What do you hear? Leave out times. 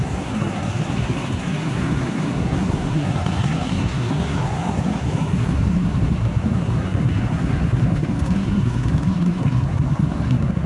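Vintage motorcycles and Vespa scooters riding past one after another, their engines running in a continuous stream of overlapping engine noise.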